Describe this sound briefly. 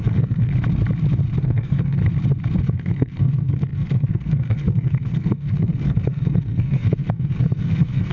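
Skeeter bass boat under way. Its outboard engine and the hull running through the water make a loud, steady rumble, mixed with wind rushing over a camera on the bow.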